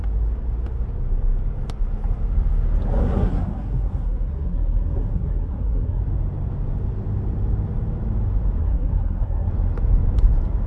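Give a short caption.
Car interior noise while driving on a wet road: a steady low rumble of engine and tyres.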